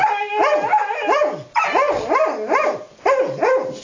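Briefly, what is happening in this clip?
Dogs playing and vocalising almost without a break: wavering howls, yips and barks overlapping.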